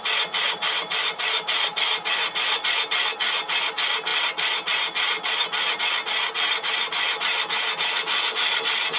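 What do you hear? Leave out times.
Myford ML7 lathe facing a cast flywheel on the faceplate.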